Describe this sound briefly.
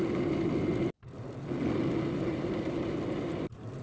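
Metal lathe running under power with a steady hum while a threading tool takes a pass along a steel rod.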